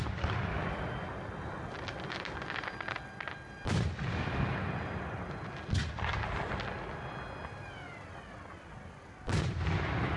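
Aerial fireworks shells bursting: about five booms, two close together right at the start, then one each at about three and a half, six and nine seconds in, each trailing off in a long rumble. A patter of small crackling pops comes about two seconds in.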